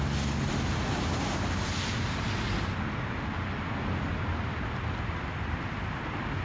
Corner of Alexandra Parade and Nicholson St, Carlton - Part 2 of peculiar places exhibition by Urban Initiatives; landscape architects and urban design consultants
landscape architecture, urban initiatives pty ltd, urban design, peculiar places